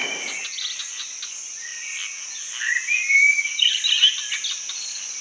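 Garden ambience: small birds chirping and twittering, livelier about halfway through, over a steady high-pitched insect trill like a cricket's.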